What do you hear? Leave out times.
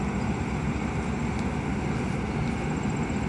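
Metra bilevel commuter train standing at the station platform: a steady low rumble with a faint steady high whine over it.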